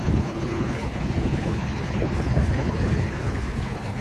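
Wind buffeting the microphone outdoors as a steady low rumble, with a faint constant low hum underneath.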